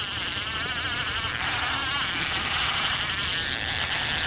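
Fishing reel's drag buzzing steadily as a hooked seal pulls line off against it.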